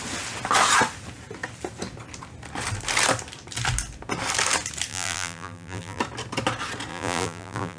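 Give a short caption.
Shrink-wrap being torn off Panini Prizm baseball card boxes and the boxes opened, with the crinkle of foil card packs as they are pulled out.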